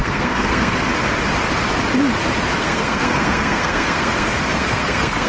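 Waterfall rushing: a loud, steady rush of falling water.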